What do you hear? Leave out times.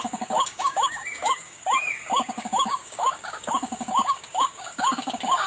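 White-breasted waterhen calls played through a bird-lure speaker.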